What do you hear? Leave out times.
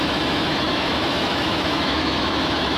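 Steady rush of airflow around a glider's canopy in flight.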